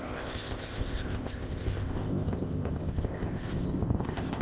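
Drift car's engine running hard at a distance during a drift run, a dense low rumble, with wind buffeting the microphone.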